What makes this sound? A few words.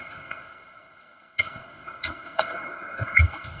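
clicks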